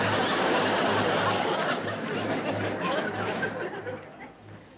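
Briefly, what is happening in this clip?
Sitcom laugh track.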